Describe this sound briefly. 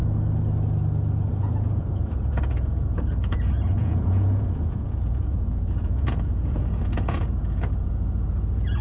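1974 Chevrolet truck's gasoline engine on a Quadrajet carburetor, running steadily at low speed as the truck creeps forward.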